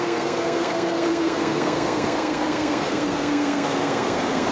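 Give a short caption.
MTR electric metro train running through a station platform without stopping.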